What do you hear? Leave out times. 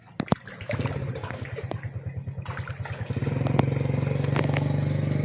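Tilapia crowding the surface of a river fish cage make small splashes, drips and smacking clicks at the water.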